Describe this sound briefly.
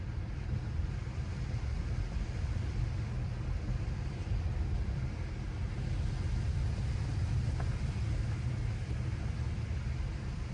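Car driving on a snowy road, heard from inside the cabin.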